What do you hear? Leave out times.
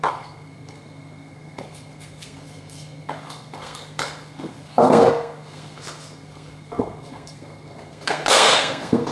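Light taps of a tool scraping royal icing.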